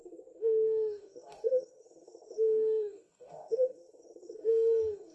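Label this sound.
dove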